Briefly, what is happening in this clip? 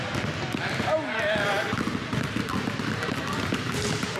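Several basketballs being dribbled on a gym floor at once: a dense, continuous patter of overlapping bounces, with children's voices over it at times.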